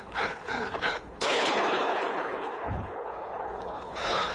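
A single loud gunshot about one and a half seconds in, its tail dying away slowly over the next few seconds, from the show's soundtrack.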